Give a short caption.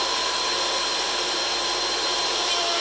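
DeWalt benchtop thickness planer running, a steady loud motor and cutterhead whine as a board is planed.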